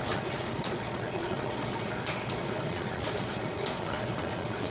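Plastic coral shipping bags handled inside a styrofoam box: about six short, sharp crinkles and taps over a steady background hiss.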